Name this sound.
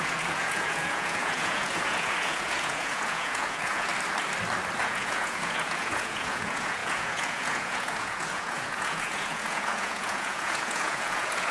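applause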